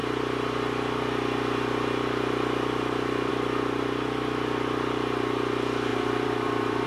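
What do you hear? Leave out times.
Toro Dingo mini skidsteer's engine running steadily while its hydraulics drive a log splitter ram.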